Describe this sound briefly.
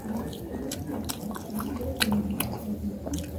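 Close-up chewing of fried fish and rice eaten by hand, with many short wet mouth clicks and smacks at an irregular pace.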